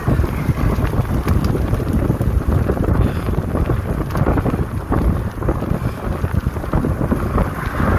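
Wind buffeting the microphone of a phone mounted on a moving recumbent cycle, a gusty low rumble with frequent small knocks and rattles.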